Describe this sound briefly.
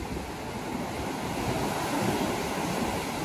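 Surf breaking and washing up a beach, with wind buffeting the microphone.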